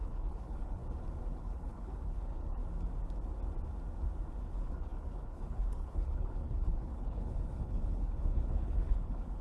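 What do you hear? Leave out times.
A car driving on a wet road, heard from inside the cabin: a steady low rumble of tyres and engine, with a few faint ticks.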